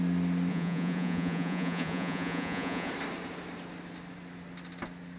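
A car rolling slowly along a concrete driveway and coming to a stop: tyre and engine noise swell and then fade over a steady low hum. A couple of small clicks follow near the end.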